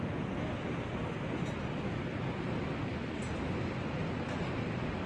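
Steady low rumble of city traffic noise rising from the streets far below, with no single vehicle standing out.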